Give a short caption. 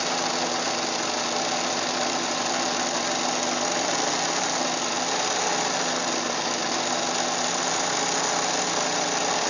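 Singer 20U industrial zig-zag sewing machine running steadily as it stitches freehand embroidery through hooped fabric.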